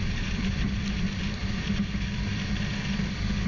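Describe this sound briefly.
2001 Toyota Tacoma pickup driving on beach sand, heard from a camera inside the front wheel well: a steady, loud low rumble of tyres, wind and engine.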